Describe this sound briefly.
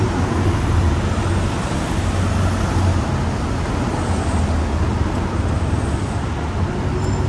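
Steady road traffic: cars and buses running along a busy street, a continuous low rumble.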